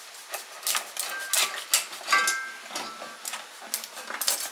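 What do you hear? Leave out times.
A knife chopping and cracking at the spiny shell of an Australian red rock lobster: a run of irregular clicks and knocks, with a few brief metallic rings.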